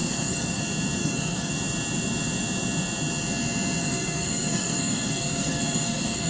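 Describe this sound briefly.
Small liquid-circulation pump running steadily, water streaming and bubbling through the tank, with several faint, steady high-pitched whines over the flow.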